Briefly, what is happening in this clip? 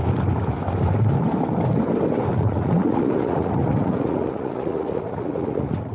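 Ocean surf.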